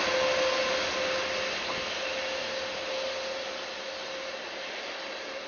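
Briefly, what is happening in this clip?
GBRF Class 66 diesel-electric locomotive (EMD two-stroke V12) running light, passing at speed.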